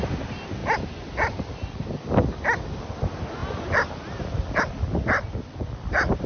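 A dog barking: about eight short barks at uneven intervals.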